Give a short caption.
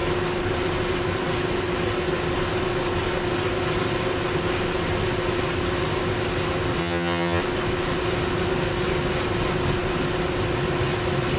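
R62A subway train running steadily at speed, heard from inside the front car: an even rumble of wheels on rail with a constant steady hum.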